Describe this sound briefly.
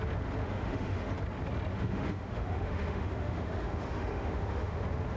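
Amtrak Northeast Regional passenger train in motion, heard from inside a coach.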